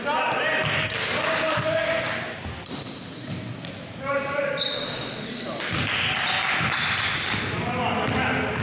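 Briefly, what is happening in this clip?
Basketball game in a gymnasium: a basketball bouncing on the hardwood court, brief high sneaker squeaks and players calling out, all echoing around the large hall.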